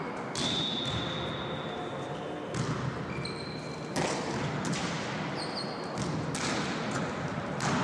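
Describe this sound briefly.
Volleyballs being struck and bouncing on a wooden sports-hall floor during a warm-up: about five sharp smacks that echo around the hall, with a few short high squeaks.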